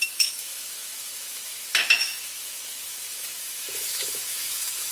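Sauce bubbling and sizzling in a cast iron wok. A spoon clinks against a bowl twice just after the start and again, louder and ringing, about two seconds in, as cornstarch slurry goes in. From about four seconds a plastic spatula stirs through the chicken and the sizzle grows louder.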